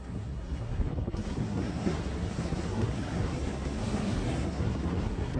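Wind buffeting the microphone over the rush and slap of choppy water along the hull of a small aluminium boat under way. The noise is steady and heaviest in the low end.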